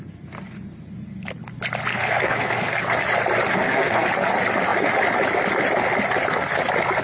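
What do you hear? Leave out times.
Water churning and splashing in a plastic basin as a muddy toy airplane is swished back and forth by hand.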